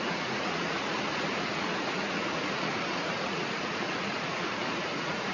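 Heavy rain falling: a steady, loud hiss that fills the sound.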